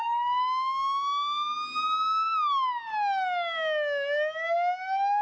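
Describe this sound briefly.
Wail siren of a SMURD emergency vehicle, its pitch rising and falling slowly in long sweeps.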